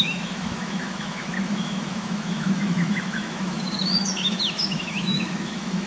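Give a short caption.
Male Daurian redstart singing.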